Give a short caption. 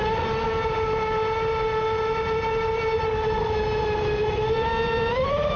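Leopard 4082 2000kv brushless motor in a Dominator RC boat running at speed, a steady whine with overtones over a constant low noise.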